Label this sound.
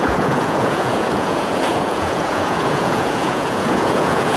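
ocean waves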